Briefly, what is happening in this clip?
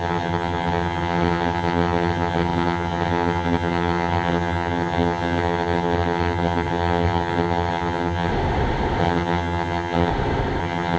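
Cessna 172 Skyhawk's single piston engine and propeller droning steadily in flight, heard inside the cockpit.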